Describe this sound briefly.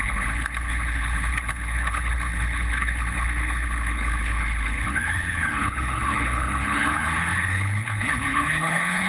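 Kawasaki ZX-6R inline-four engine at full track pace.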